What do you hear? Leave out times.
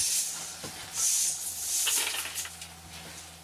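Green coffee beans shifting and rattling in a metal colander with small clicks, over a steady low hum and rush of air from an electric fan.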